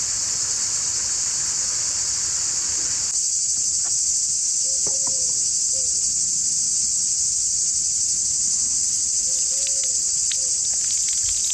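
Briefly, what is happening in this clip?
Steady, high-pitched chirring of insects.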